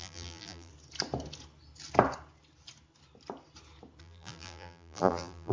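Hands kneading ghee-greased paratha dough in a glass bowl: faint, irregular squishes and soft thumps as the dough is pressed and folded against the bowl, the loudest about one and a half seconds in.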